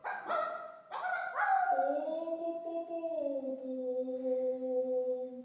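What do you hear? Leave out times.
Unaccompanied voices singing an opera passage: a run of short, clipped sung syllables.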